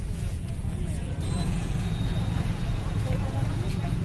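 Busy street-market ambience: indistinct voices of people talking, over a steady low rumble.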